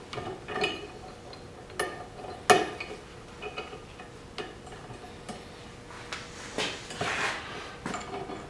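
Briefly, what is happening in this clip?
Tools and steel parts clinking on a steel workbench.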